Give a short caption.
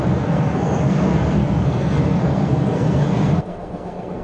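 Subway train rumbling loudly in the station.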